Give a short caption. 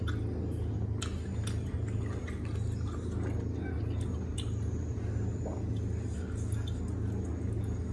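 Close-up eating sounds of boiled octopus being torn apart by hand and chewed: scattered sticky clicks and wet squelches.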